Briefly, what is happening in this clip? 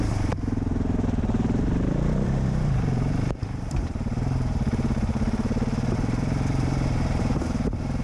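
Adventure motorcycle's engine running under load on a rough trail, its pitch rising and falling with the throttle.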